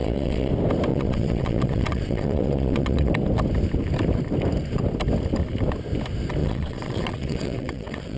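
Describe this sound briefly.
Mountain bike being ridden over a rocky dirt trail, heard from the bike-mounted camera: a loud wind rumble on the microphone with constant rattles and knocks as the bike goes over bumps.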